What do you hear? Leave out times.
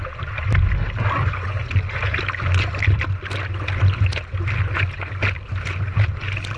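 Seawater splashing and rushing over a surfboard-mounted camera as the surfer paddles through whitewater. There is a steady low rumble from water and wind buffeting the housing, with many sharp splashes.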